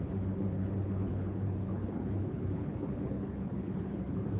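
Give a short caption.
Spray booth ventilation fans running with a steady, loud mechanical hum.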